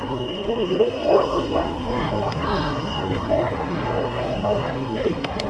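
Several people chattering indistinctly, over a steady low rumble with a thin high whine, likely from the ride's machinery.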